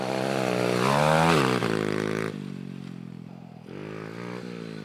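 Apollo 125cc dirt bike's single-cylinder four-stroke engine being ridden under throttle. It revs up with a rising pitch and is loudest about one and a half seconds in, then drops off. After a sudden change it runs quieter and lower, climbing again briefly near the end.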